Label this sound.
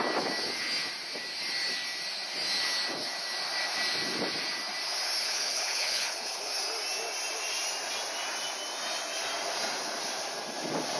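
jet engine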